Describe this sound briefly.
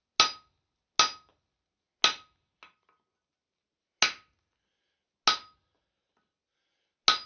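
Hammer blows on hot steel on an anvil, each strike with a short metallic ring, fullering either side of a tomahawk's eye. About nine spaced, uneven blows come first.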